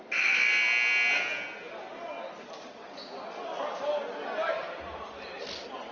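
Gymnasium scoreboard buzzer sounding once, a harsh buzz that starts suddenly and lasts about a second, signalling the end of a timeout. Voices murmur in the gym after it.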